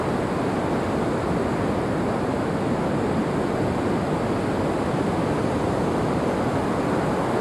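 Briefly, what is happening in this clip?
Ocean surf breaking and washing on a wide sandy beach: a steady, even roar of waves with no separate events.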